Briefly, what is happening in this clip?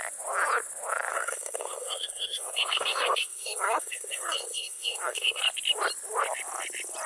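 A chorus of frogs croaking in a wetland, many short calls overlapping densely and without pause.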